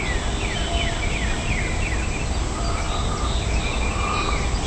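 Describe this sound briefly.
Morning birdsong: many short falling chirps and calls from several songbirds over a low, steady outdoor rumble.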